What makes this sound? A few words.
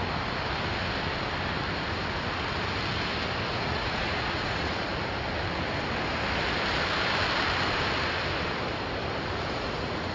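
rocket engine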